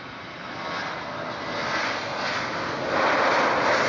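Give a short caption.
A Boeing 737-800's twin CFM56-7B turbofan engines at takeoff thrust as the airliner rolls down the runway past the listener.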